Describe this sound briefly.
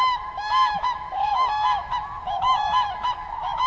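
A flock of common cranes calling.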